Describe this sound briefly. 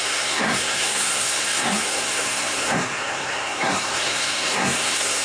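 Steam tank locomotive pulling away with its train.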